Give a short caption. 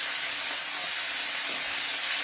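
Thin pork slices sizzling steadily as they fry in a frying pan.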